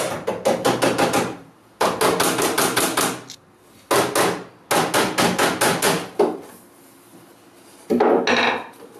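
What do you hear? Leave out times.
Hammer striking the wooden frame of an old bookcase, knocking its parts loose. A few scattered wooden knocks come first.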